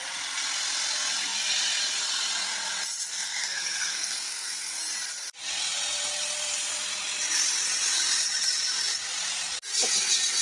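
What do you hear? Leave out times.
Angle grinder cutting through the steel frame of a shed, a steady grinding noise that stops and restarts abruptly several times.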